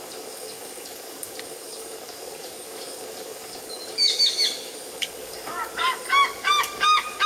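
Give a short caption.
African fish eagle calling.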